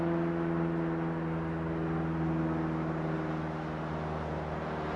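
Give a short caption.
Single-engine propeller aircraft droning overhead: a steady engine note with strong even overtones, its pitch sinking slightly as it passes.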